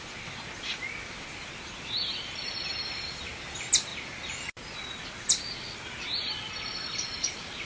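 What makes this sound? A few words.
birds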